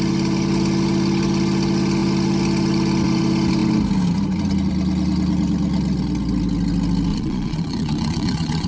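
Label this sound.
boat engine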